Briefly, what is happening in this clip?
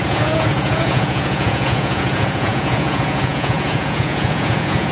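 Sawmill's engine running at a steady idle, an even low drone with no cut under way.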